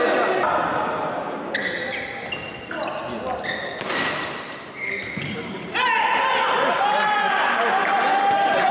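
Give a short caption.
Badminton play in a large hall: sharp racket strikes on the shuttlecock during rallies, with stretches of voices in between.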